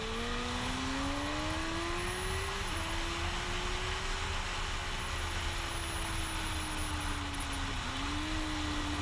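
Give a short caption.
Suzuki GSX-R1000 sportbike's inline-four engine pulling hard, its pitch climbing and dropping sharply at each gear change and sagging when the throttle is eased for bends, under heavy wind rush on a helmet-mounted microphone.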